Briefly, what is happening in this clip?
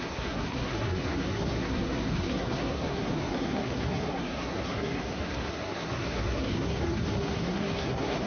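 Lake waves breaking on a rocky shore.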